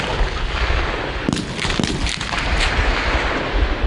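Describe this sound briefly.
Rifle gunfire during live-fire shooting practice: many single shots at irregular intervals, some loud and close, others fainter.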